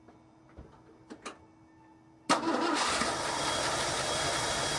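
A few faint clicks, then about two and a half seconds in the truck's Ford FE big-block V8 fires suddenly on a cold start, its Motorcraft two-barrel carburetor primed by pumping the throttle, and runs on loud and steady.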